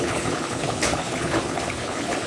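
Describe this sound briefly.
A pot of pork broth boiling hard on a stove, a steady bubbling, with a few faint knocks and clicks as vegetables are dropped in.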